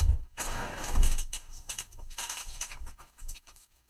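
Trading cards in rigid plastic top loaders being shuffled and handled by gloved hands: irregular scratchy rustling with light plastic clicks, fading out near the end.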